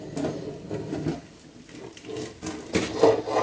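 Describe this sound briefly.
Just-boiled water poured over a thin plywood strip clamped in a jig and splashing into a stainless-steel sink.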